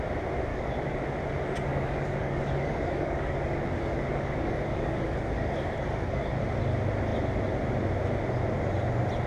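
Steady low hum and rumble of a distant motor, its pitch dropping slightly about six and a half seconds in, with a few faint short high chirps over it.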